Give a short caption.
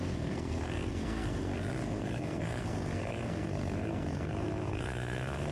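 Dirt bike engine running continuously under way on a trail, heard from on board the bike, loud and steady with small rises and falls in engine speed.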